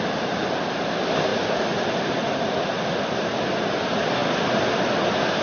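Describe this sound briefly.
Ocean surf: a continuous wash of breaking waves that swells slightly a few times.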